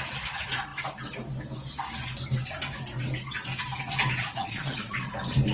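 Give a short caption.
Soft clicks and taps as meat-stuffed aubergine pieces are set into a metal baking tray.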